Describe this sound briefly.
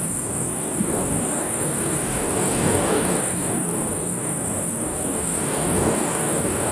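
Small waves of the Genkai Sea washing ashore.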